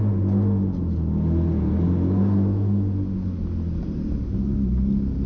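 BMW E36 328i's inline-six engine running steadily at low revs, its note sinking a little through the middle.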